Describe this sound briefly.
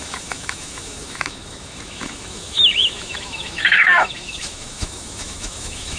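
Outdoor nature ambience.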